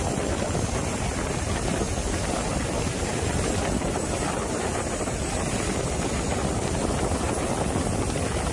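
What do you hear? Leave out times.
Motorboats running at speed side by side: a steady engine drone mixed with rushing water and wind. A faint high whine sits above it and shifts pitch a couple of times.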